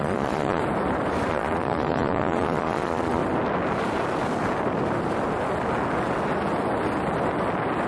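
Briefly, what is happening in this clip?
Steady wind noise buffeting the microphone aboard a moving sightseeing boat, mixed with the boat's running noise and the sea, unchanging throughout.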